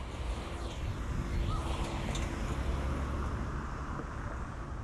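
Street traffic: a vehicle passing, its noise swelling about a second in and fading again over a steady low rumble.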